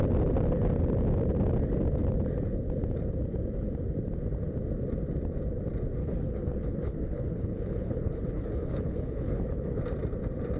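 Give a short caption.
Kolb Mark III ultralight's engine and propeller running steadily, heard from a camera mounted on the wing, during a low approach and landing.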